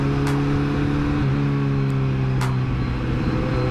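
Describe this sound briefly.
Kawasaki Z900's inline-four engine and exhaust on the move.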